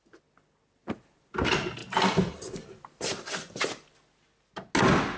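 Belongings being handled and packed into a box on a desk: rustling and knocking in several bursts, the loudest a sudden knock or slide near the end.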